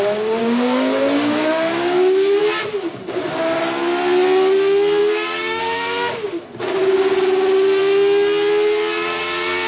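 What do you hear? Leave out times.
Formula One racing engine running at high revs.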